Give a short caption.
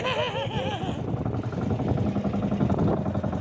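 Small engine of an outrigger bangka running steadily with a fast, even beat.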